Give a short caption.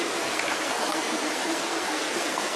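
Steady running-water noise like a flowing stream, with a faint steady hum underneath.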